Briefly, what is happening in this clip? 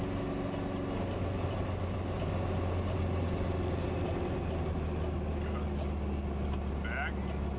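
Goggomobil's air-cooled two-stroke twin engine running steadily under way, heard from inside the little car's cabin.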